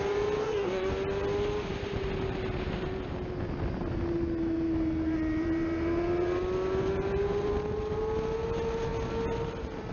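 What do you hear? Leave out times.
600cc racing motorcycle engine heard onboard.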